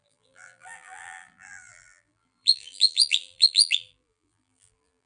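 Kutilang emas bulbul calling: a harsh, scratchy chatter about half a second in, then a rapid run of about eight sharp, downward-slurred whistled notes, the loudest part of the call.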